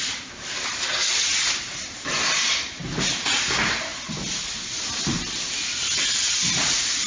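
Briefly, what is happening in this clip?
Long strips of coated pneumatic cloth rustling and sliding over a cutting mat as they are handled, in faint intermittent swishes with a few soft knocks.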